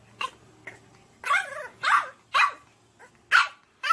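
French bulldog puppy barking, a string of about five or six short, high yappy barks.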